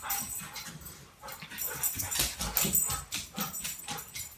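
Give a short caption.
Pet dogs barking and whining excitedly as they wait for their owner to come home.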